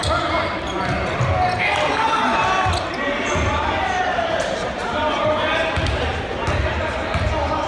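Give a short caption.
Basketball game in a gymnasium: a ball bouncing on the hardwood court several times, amid indistinct shouts and chatter from players and spectators.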